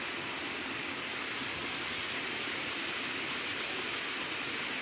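Small waterfall on a rocky mountain stream, the water pouring steadily over the rocks with an even, unbroken rush.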